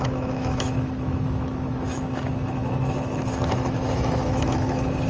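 Electric motor and gearbox of an Axial SCX10 III RC crawler running at a steady crawl, with a constant hum and a few small crackles of dirt and pebbles under the tyres.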